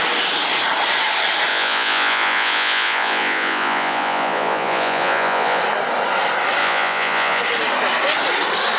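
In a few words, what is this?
model jet turbine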